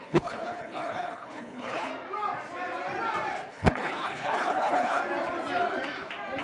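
Two sharp punches from boxing gloves landing, one just after the start and another about three and a half seconds in, over the steady chatter of a crowd in a large hall.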